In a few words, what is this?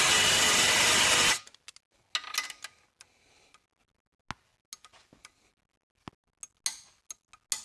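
impact driver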